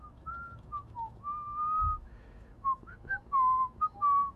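A man whistling a tune, a run of short notes and slides broken by a few longer held notes.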